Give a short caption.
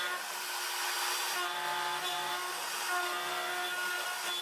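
CNC machine's router spindle milling a wood block, a steady motor whine with the bit's cutting noise.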